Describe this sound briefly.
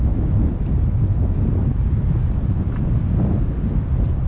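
Wind buffeting the microphone.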